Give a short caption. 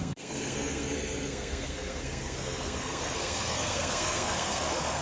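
Diesel engine of a Mercedes-Benz OH 1626 coach running at low speed as it crawls around a tight hairpin.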